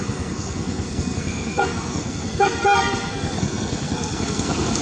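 Road traffic running steadily in the background, with short horn toots about two seconds in and twice in quick succession near three seconds.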